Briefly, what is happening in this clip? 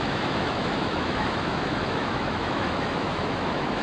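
Ocean surf breaking and washing in around the waders: a steady rush of waves.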